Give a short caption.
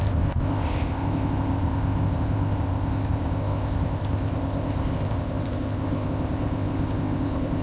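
Fire engine's diesel engine idling: a steady low rumble with a faint hum on top.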